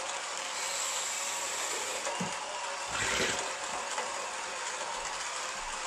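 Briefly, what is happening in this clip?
Motorised hand coffee grinder with about 38 mm burrs grinding a dose of beans, running slowly and steadily.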